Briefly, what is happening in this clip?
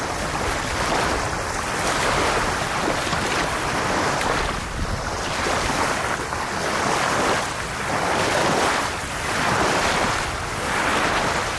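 Small lagoon waves lapping on a sandy beach.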